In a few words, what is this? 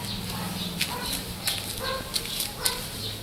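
animal calls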